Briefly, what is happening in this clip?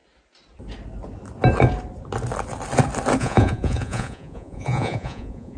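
Fork and knife clinking and scraping on a ceramic plate while a meal is eaten, with some chewing.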